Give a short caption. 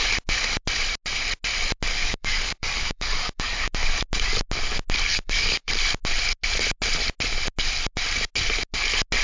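Water rushing along a water slide as a rider with the camera slides down it: a steady rushing noise with a low rumble underneath.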